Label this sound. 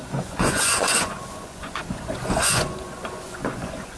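fishing reel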